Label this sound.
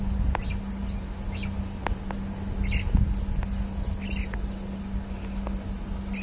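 bird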